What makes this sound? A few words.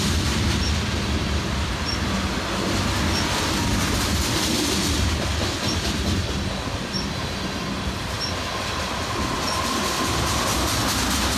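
freight train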